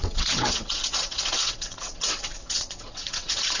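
Foil trading-card pack wrapper being crinkled and torn open by hand, a quick run of crackles and small clicks, with a soft thump at the start.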